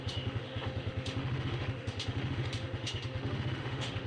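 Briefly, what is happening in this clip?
A Honda Supra X 125 FI's single-cylinder four-stroke engine idling steadily in a fast even pulse, with a few brief swells in loudness.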